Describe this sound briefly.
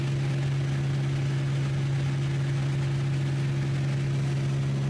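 Fuji LM-2's 340 hp Lycoming IGSO-480 supercharged six-cylinder engine and propeller in cruise, heard from inside the cabin as a loud, steady, even drone with no change in power.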